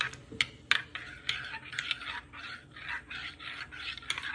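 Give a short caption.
Metal spoon stirring coffee in a ceramic mug: a liquid swish with light clinks of the spoon against the sides.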